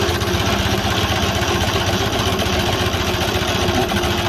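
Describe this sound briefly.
3-inch scale Burrell live-steam traction engine set going by a turn of its flywheel.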